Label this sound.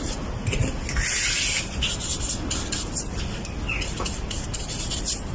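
paintbrush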